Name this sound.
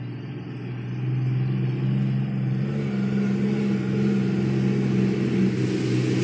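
engine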